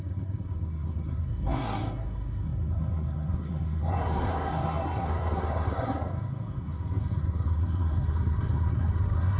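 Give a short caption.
BNSF freight train's diesel locomotive air horn sounding a short blast.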